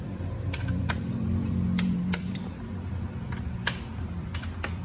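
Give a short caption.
Scattered sharp metallic clicks and taps from a socket and dial torque wrench being fitted to and tightened on the valve-body bolts of a TH350 automatic transmission, bolt by bolt.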